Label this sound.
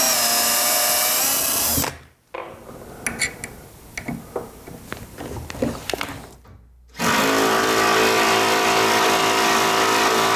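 cordless drill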